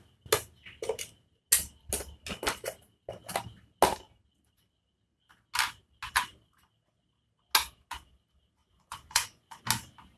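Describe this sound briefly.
Irregular sharp plastic clicks and clacks as the plastic housing, lens and bezel of a motorcycle speedometer cluster are handled and pressed together.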